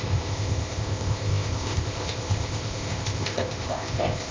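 Steady low hum with a hiss over it, and a few light clicks and knocks from handling things in the kitchen: one at the start and two near the end.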